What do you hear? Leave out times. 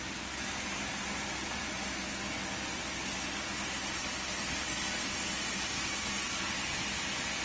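Sawmill machinery running with a steady engine-like drone.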